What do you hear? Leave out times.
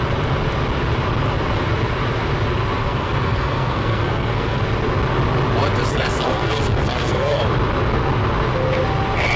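Inside a Saab 9-5 Aero driven hard on a motorway.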